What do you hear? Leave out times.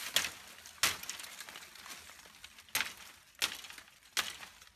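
Dry leaf litter and dead bamboo crunching and crackling underfoot, with irregular sharp snaps of dry twigs and stems.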